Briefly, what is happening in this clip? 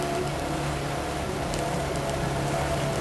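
Car engine heard from inside the cabin under hard acceleration.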